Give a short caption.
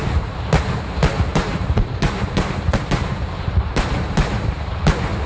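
Daylight fireworks.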